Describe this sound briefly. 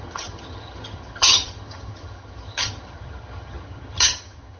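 Manual cartridge gun clicking as its trigger is squeezed, forcing resin out of the tube into a mortar joint: a run of sharp, irregularly spaced clicks, about five loud ones with fainter ones between.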